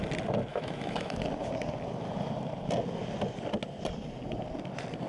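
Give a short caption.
Aggressive inline skate wheels rolling on asphalt, a steady rolling noise.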